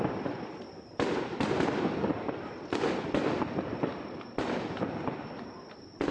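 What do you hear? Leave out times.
Aerial fireworks going off: many sharp bangs in quick succession over a dense, continuous crackle of bursts, easing briefly a few times.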